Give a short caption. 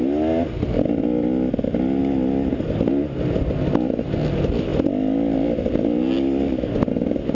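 Dirt bike engine ridden off-road.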